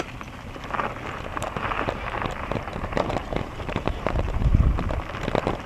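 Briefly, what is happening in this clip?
Bicycle tyres rolling over a gravel trail.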